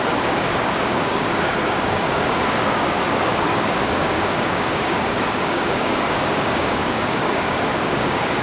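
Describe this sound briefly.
Waterfall running, a steady, even rush of falling water, with a few faint bird whistles now and then.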